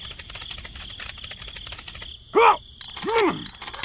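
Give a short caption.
Crickets chirring steadily.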